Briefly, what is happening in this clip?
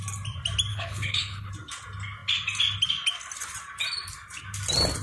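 Caged European goldfinches chirping: many short, high chirps in an irregular stream, over a low hum that comes and goes.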